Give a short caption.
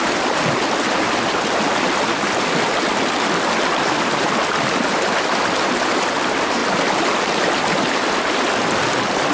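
A steady, even rushing noise like a running stream, with no tones or rhythm: the background track of a subliminal audio, with affirmations embedded beneath it.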